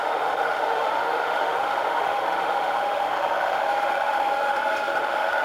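Three-phase induction motors running steadily off a single-phase 220 V supply without a capacitor, one motor spun up to act as phase generator for the other: an even, continuous motor hum.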